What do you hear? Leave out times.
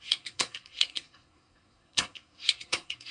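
Spring-loaded desoldering pump (solder sucker) being cocked and fired, giving a series of sharp, irregularly spaced snaps and clicks as it pulls molten solder off the output transistor pins of a powered-speaker amplifier board.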